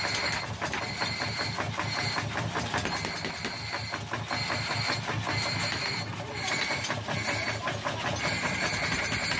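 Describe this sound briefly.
Mechanical power hammer pounding a red-hot steel axe head in a rapid, steady run of blows, with hot chisels and punches struck between the ram and the work.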